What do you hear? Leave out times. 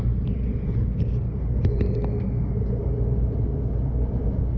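Steady low rumble of an Amtrak Cascades passenger train running along the track, heard from inside a coach, with a few light knocks scattered through it.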